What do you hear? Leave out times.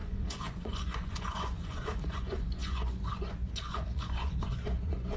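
Steady, close-up crunching and crackling of soft, snow-like ice being chewed, mixed with fingers scraping ice in a metal bowl.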